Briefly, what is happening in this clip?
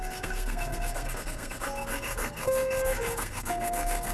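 Wax crayon rubbing on paper in rapid back-and-forth scratchy strokes as an area is filled in with colour.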